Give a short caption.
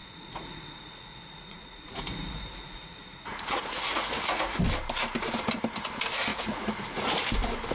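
The plastic housing of a MasterCool evaporative cooler knocking and scraping against the house wall as it is lifted and pushed into place.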